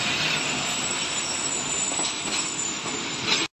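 Pakistan Railways passenger coaches rolling past close by: a steady rushing noise of wheels on rails, with a faint high squeal. It cuts off suddenly near the end.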